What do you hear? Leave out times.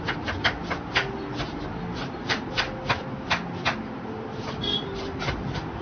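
Chef's knife chopping red onion on a wooden cutting board.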